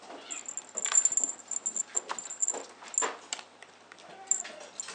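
A kitten playing with a plush toy: irregular soft knocks and scuffs as it pounces on, bats and grabs the toy on the pen floor. A thin, high tone comes and goes.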